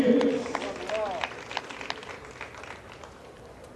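Loud voices calling out in the first half-second, a short call about a second in, then scattered light clicks and taps as the sound dies down.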